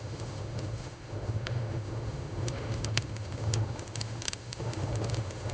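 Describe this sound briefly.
Wood campfire crackling, with frequent irregular sharp pops and snaps over a low steady rumble. Birds call faintly in the background.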